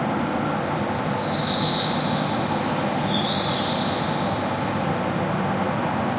Birds and ambiance
Forest near a town. The bird sounds from the forst combine with the ambiance of the town.